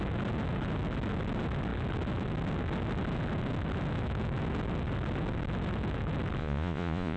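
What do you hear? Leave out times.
Motorcycle engine running under way, with road and wind noise, heard from right beside the engine block: loud and harsh-sounding.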